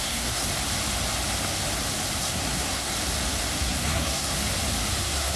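Water fountain jets spraying and splashing down into the basin: a steady hiss of falling water with a low rumble underneath.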